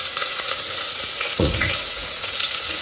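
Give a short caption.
Freshly chopped onions sizzling in hot olive and vegetable oil in a stainless steel pan, a steady frying hiss.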